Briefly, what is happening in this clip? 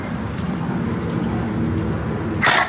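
Pattern-welded steel straight sword (dao) chopping into steel wire and nails set in a wooden stump.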